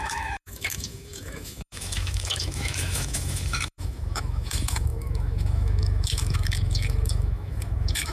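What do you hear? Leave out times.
Chickens clucking and a rooster crowing, with a few sharp clicks.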